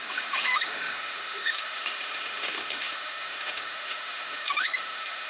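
Paper being folded and pressed down by hand over a small covered board: scattered soft taps and crinkles, with a short squeaky crinkle about half a second in and another about four and a half seconds in.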